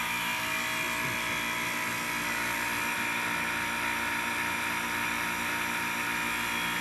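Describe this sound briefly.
Powered hydraulic pump driving a Hytorc hydraulic nut splitter, running steadily with a constant hum of several tones.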